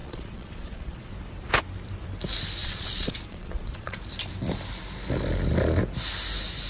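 Pug breathing noisily through its short, flat nose: wheezy, snuffly breaths in three spells, the last two longest, with a sharp click about one and a half seconds in.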